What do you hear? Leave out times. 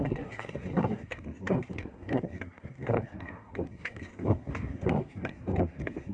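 A person panting hard while running up stone steps.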